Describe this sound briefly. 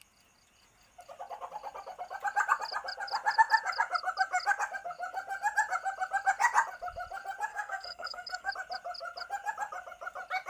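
Female common palm civet (Paradoxurus hermaphroditus) in heat giving its mating call.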